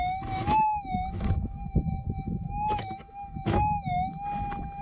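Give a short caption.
Gold metal detector's steady threshold hum, which rises and dips in pitch several times as the coil is swept over a target: the detector signalling a possible nugget. Scuffs and knocks of the coil and feet on stony ground run beneath it.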